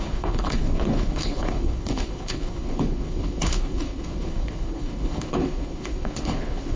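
Small plastic Lego pieces clicking and clattering as fingers pick through a loose pile of them: light, irregular clicks, a few of them louder.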